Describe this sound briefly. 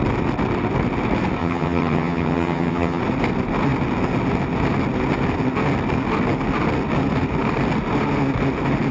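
Unlimited hydroplane's turbine engine running flat out at racing speed: a steady, loud rush of engine, wind and water heard from inside the closed cockpit.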